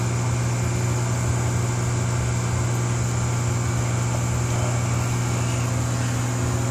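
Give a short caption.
Aquarium pumps and filters running: a steady low hum with a faint hiss.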